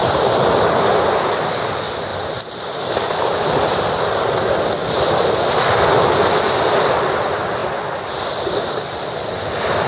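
Small sea waves washing, swelling and easing every few seconds.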